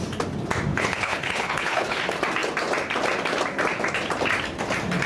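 Audience clapping, starting as scattered claps and filling into steady applause about half a second in.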